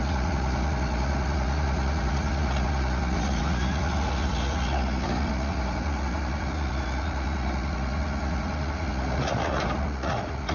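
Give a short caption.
Mack MR McNeilus rear-loader garbage truck's diesel engine running steadily.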